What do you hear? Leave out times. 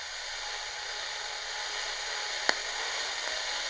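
Shortwave static hissing steadily from a Tecsun GR-138 radio's speaker, tuned on its SW1 band with no station coming through.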